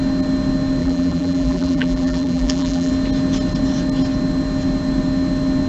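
Steady low electrical hum with a few fixed tones, and a couple of faint ticks about one and a half and two and a half seconds in.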